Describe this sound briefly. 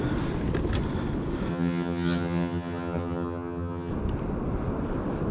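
Wind buffeting the microphone in a steady low rumble over open-ocean water, with a few sharp clicks or knocks scattered through it.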